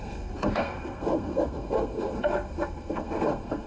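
A nut strip scraping and knocking against the inside of a Ford Bronco tailgate as it is worked through the vent opening: two sharp clicks a little over half a second in, then a run of short, irregular scrapes.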